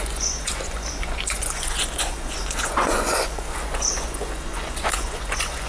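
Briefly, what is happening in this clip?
Close-miked chewing and mouth smacking of people eating fried rice and egg curry by hand: a dense stream of small wet clicks.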